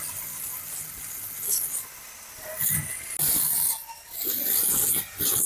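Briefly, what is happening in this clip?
Cordless drill spinning a sanding drum against the rusty metal inside a meat grinder's barrel, scraping in several uneven bursts.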